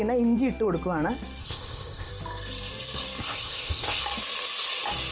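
Crushed ginger-garlic paste sizzling in hot ghee with whole spices in a steel pressure cooker, stirred with a wooden spatula; the sizzle starts about one and a half seconds in and grows steadily louder.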